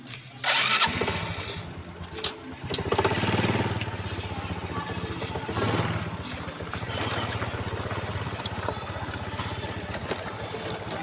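A small engine comes in about a second in and runs with a steady pulsing beat, swelling louder twice.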